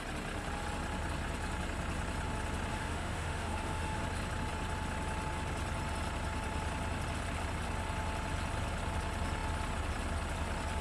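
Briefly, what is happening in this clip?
Truck engine running steadily while the trailer's conveyor belt carries sand out over the rear roller.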